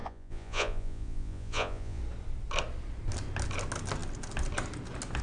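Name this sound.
keyboard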